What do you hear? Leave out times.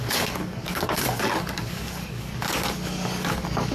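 Aluminium foil lid of a takeout pan crinkling and crackling as it is worked loose and pulled off the pan, in irregular crackles and snaps.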